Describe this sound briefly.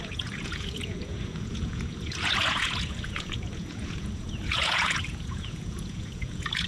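Shallow bay water lapping and splashing softly at a pebbly shoreline.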